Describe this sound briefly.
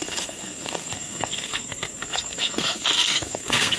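Dry leaf litter crackling and rustling with many scattered sharp snaps, from someone moving about and picking mushrooms on the forest floor.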